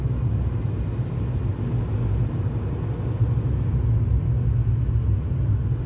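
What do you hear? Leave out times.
Steady low rumble of a car driving, heard from inside the cabin: tyre and road noise on a wet, slushy winter road.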